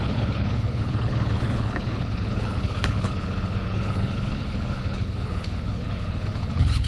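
Suzuki V-Strom motorcycle's V-twin engine running steadily at low revs in second gear, with a couple of sharp knocks. It gets louder shortly before the end.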